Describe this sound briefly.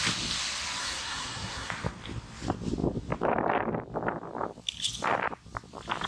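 Wind buffeting the camera microphone in gusts, with scattered knocks and rustles of handling and movement.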